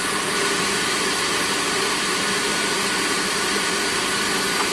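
Steady airy hiss of a small blower fan running, with a faint tick or two near the end.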